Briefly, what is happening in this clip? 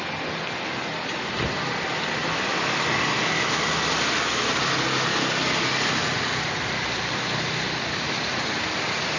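Street traffic on a rainy day: vehicles pass one after another, each a swell of tyre hiss that rises and fades, four in all.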